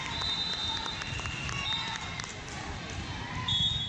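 Volleyball gym during a rally: crowd chatter and shouts echoing in the hall, short high squeaks of sneakers on the hardwood court, and a few sharp slaps of the ball. The loudest squeak comes near the end.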